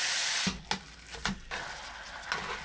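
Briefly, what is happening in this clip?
Spicy boneless chicken feet sizzling in a frying pan, with a run of sharp clacks as they are stirred.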